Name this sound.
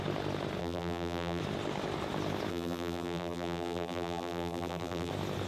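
helicopter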